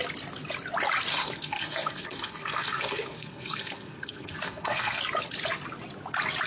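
Bath water scooped by hand and trickling back into a plastic baby bath in about five splashy pours, rinsing shampoo from a newborn's hair.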